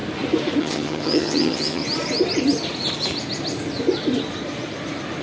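Pigeons cooing, low calls repeating every second or so. From about a second in, a small bird gives a quick run of high chirps for about two seconds.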